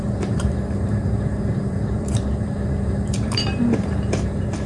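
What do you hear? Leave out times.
Someone eating chicken with their fingers from a plate: soft chewing and small clicks of fingers and bones against the plate, over a steady low hum.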